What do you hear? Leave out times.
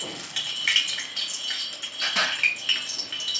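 Hot ghee sizzling and crackling in a steel pot as whole spices fry in it.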